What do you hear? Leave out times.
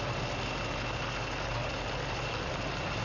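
A machine engine running steadily with a deep, even hum.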